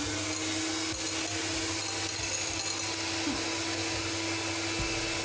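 Electric hand mixer whipping egg-and-sugar sponge batter: it comes up to speed at the start, then runs with a steady whine at one pitch.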